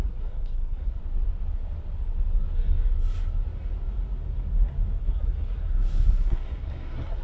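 Low, steady road and engine rumble heard inside a car's cabin as it creeps along in slow city traffic, with two short hisses about three seconds in and again about six seconds in.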